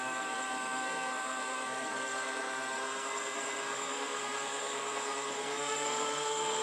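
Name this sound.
leaf blower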